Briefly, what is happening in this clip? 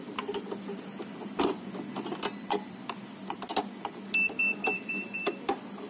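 Scattered small clicks and taps of a metal tool and small coil springs against a vacuum cleaner's plastic housing as the springs are hooked into place.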